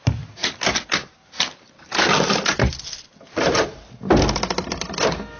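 A run of sharp metal clicks and clacks, in bunches, as several locks and bolts on a front door are undone one after another; near the end the door is pulled open.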